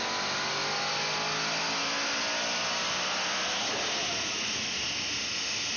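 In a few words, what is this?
car engine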